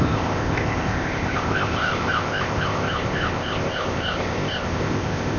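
Herring-type gull calling a quick string of short yelping notes, three or four a second, starting about a second in and stopping about four and a half seconds in, faint over a steady low rumble.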